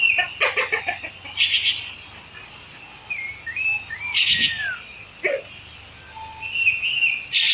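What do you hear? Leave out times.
Caged red-faced liocichla singing.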